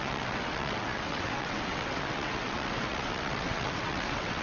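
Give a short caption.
Heavy rain pouring down in a steady, dense hiss on the roofing and wet pavement, with water running and splashing.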